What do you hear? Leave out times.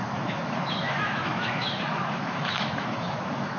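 Small birds chirping in short, scattered calls over a steady low background hum.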